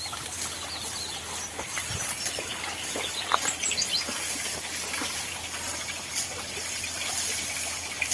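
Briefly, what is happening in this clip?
Small birds chirping faintly now and then over quiet outdoor background noise, with scattered soft clicks.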